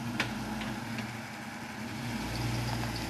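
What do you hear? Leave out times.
Lifted Ford F-series pickup's engine working at low speed as the truck crawls over deep mud ruts.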